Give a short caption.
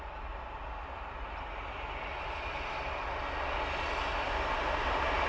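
Steam-hauled passenger train passing.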